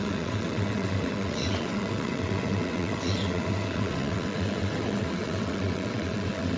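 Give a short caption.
Pot of chicken sotanghon soup boiling, with a steady mechanical hum underneath and a few short high-pitched blips scattered throughout.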